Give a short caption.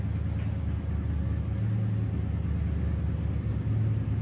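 1957 Ford Fairlane Skyliner idling steadily while its retractable hardtop is operated, a low, even hum.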